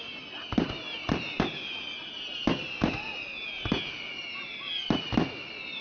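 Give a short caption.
Aerial fireworks display: a string of sharp bangs from bursting shells.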